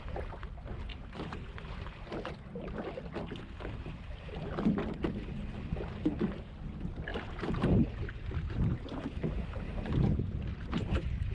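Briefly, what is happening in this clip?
Wind buffeting the microphone over small waves slapping against a boat's hull, with irregular knocks and splashes.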